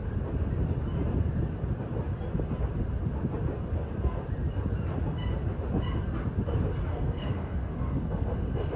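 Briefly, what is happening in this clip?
Diesel railcar running along the line, heard from inside the passenger car: a steady low rumble of engine and wheels on the rails, with scattered light clicks.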